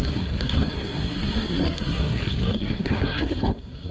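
Wind buffeting the microphone with a steady low rumble, and a voice calling out briefly about three seconds in.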